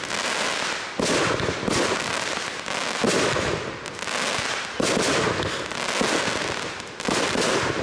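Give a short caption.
Fireworks display: aerial shells bursting in a dense, continuous barrage of overlapping bangs and crackling, starting suddenly.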